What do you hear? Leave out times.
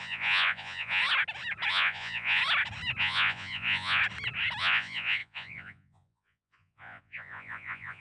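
Bush quail calls played from a portable speaker as a lure.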